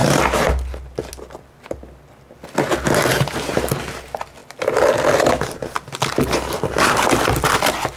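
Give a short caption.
Packaging being handled and opened: crinkling and tearing in irregular stretches.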